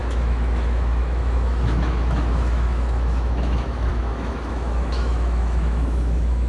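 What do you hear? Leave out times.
Concrete truck engine running steadily with a deep, constant rumble.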